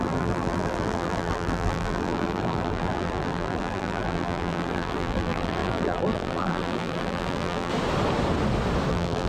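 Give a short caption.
Ocean surf: waves breaking offshore and washing up the sand in a steady, continuous rush.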